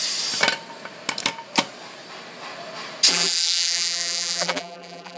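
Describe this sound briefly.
Manual pneumatic riveting machine setting rivets in brake shoe linings.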